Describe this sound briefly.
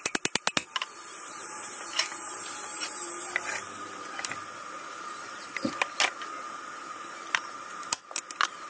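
Stainless-steel railing tubes being handled and knocked into position: scattered metallic clicks and knocks.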